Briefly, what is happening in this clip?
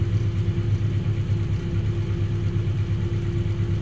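Vehicle engine idling steadily, heard from inside the cab, while it warms up after a cold start.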